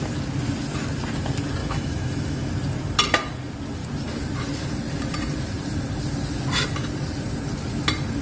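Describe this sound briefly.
Chicken pieces sizzling in hot oil in a metal pot while a metal spoon stirs them through the spice masala. The spoon scrapes and knocks against the pot now and then in sharp clicks.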